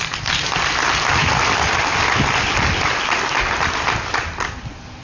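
Large audience applauding, a dense burst of clapping that dies away about five seconds in.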